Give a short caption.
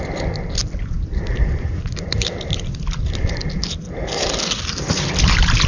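Footsteps crunching on wet gravel at the water's edge, with some sloshing of water.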